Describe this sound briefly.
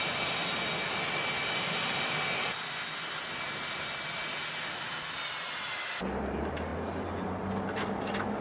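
F/A-18 Hornet jet engines running on the ground: a steady high whine over a rushing noise. It changes abruptly in pitch and loudness several times, and after the last change a deeper steady hum joins in.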